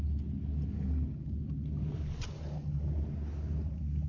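Boat's outboard motor running steadily, a low rumble, with a single sharp click about two and a half seconds in.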